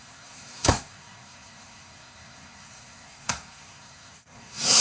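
Two single sharp knocks, about a second in and again about three and a half seconds in, then near the end a loud breathy exhale, a woman's sigh.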